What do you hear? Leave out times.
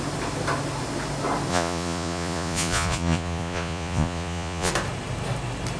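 Kitchen work sounds: scattered sharp clacks and knocks of utensils, a metal bowl and plates being handled, over a steady low hum.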